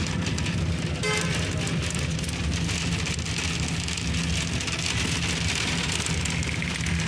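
Engine and road noise inside a moving bus: a steady low drone under a constant hiss, with a brief tone about half a second in.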